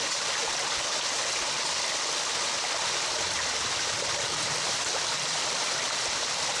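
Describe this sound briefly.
Wind blowing through forest foliage, a steady rushing hiss of leaves.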